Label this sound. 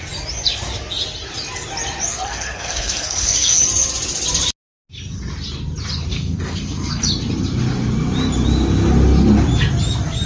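bird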